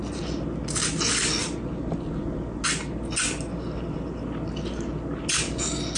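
A person slurping up a mouthful of noodles: a series of short, hissy sucking slurps, the longest about half a second in.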